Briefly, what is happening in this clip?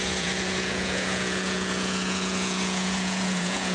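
Modified Dodge Ram pickup's Cummins diesel at full throttle under load, dragging a weight sled and running steadily at high revs.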